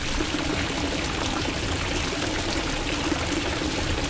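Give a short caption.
Fountain water splashing and trickling steadily.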